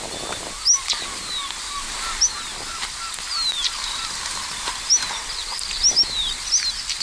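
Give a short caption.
Birdsong from small songbirds: a dense, continuous run of short, high chirps and quick whistled notes.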